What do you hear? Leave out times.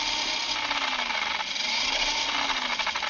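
Electric drive motor and plastic gearbox of an SJ810 Dodo 1/16 toy RC trike whirring as its rear wheels spin freely in the air under proportional throttle.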